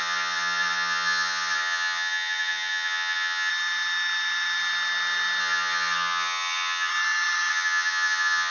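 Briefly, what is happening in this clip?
Small handheld electric mini blower running steadily: a high motor whine over a rush of air, blowing wet acrylic paint outward across the panel to open a bloom.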